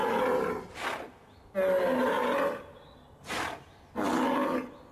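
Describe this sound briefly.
Bobcat calls: a yowl that falls steeply in pitch.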